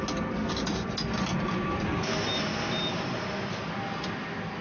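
Steady low vehicle rumble with scattered sharp clicks, then two short high beeps about halfway through. Near the very end it cuts abruptly to food sizzling in a pan.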